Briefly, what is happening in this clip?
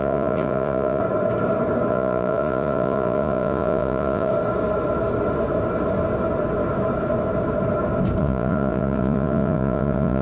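Tram running along street track, heard from the driver's cab: a steady whine over the rumble of wheels on the rails, with scattered light clicks.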